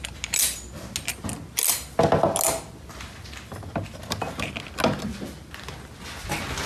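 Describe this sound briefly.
Glass jar and small tools handled in a lidded box: a string of sharp clinks and rattles.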